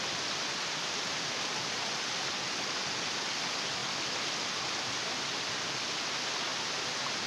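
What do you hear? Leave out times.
Stream water cascading over sloping rock and between boulders: a steady rushing hiss with no breaks.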